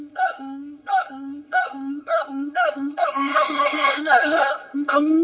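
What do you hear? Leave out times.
Siamang gibbon calling.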